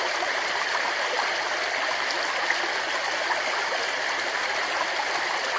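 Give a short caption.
Shallow mountain runoff swollen by heavy monsoon rain, rushing fast over pebbles and gravel: a steady, even splashing water sound, mostly high and bright with little low rumble.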